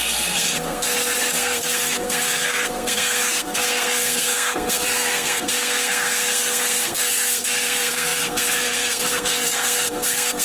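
Bench buffer running with a steady motor hum under a rasping hiss from a cloth buffing wheel. At the start a bar of buffing compound is pressed to the wheel, then a metal toy-truck grille is polished against it, the hiss dipping and swelling as the part is pressed on and eased off.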